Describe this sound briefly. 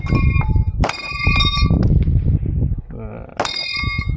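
Pistol shots, about five of them, each followed at once by the high ringing clang of a steel target being hit.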